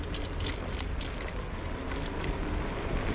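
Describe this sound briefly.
Electric scooter ride on city streets: a steady low rumble of the wheels on the pavement, with frequent small rattles and clicks.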